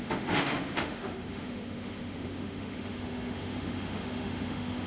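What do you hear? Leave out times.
Caterpillar 320D L hydraulic excavator's diesel engine running steadily under load while the bucket digs through mud, roots and branches.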